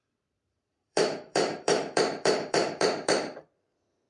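Eight quick hammer blows, about three a second, each with a short ring, driving a new ball bearing into a riding lawn mower's front wheel hub. The bearing is going in on one side but not the other.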